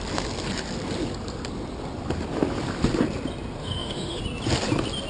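Small stream running over rocks in a shallow riffle, with rustling and short handling knocks close to the microphone. Faint high chirps come through about two thirds of the way in.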